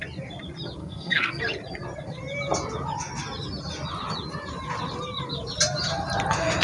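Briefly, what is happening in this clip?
A mix of caged aviary birds chirping and calling: many short calls overlapping.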